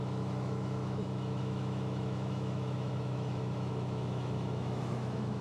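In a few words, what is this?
truck engine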